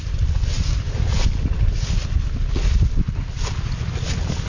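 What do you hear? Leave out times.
Wind buffeting the microphone in a heavy, uneven rumble, with scattered rustles of dry grass being walked through and pushed aside.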